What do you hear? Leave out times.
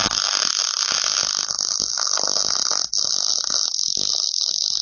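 MIG (wire-feed) welder arc crackling and hissing as a steel bracket is welded onto steel plate.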